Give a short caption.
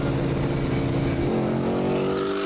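Car engine and exhaust running steadily at cruise, heard from inside a Ford Mustang's cabin.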